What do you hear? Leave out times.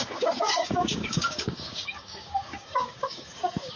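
A flock of chickens clucking and calling, with three longer drawn-out calls standing out.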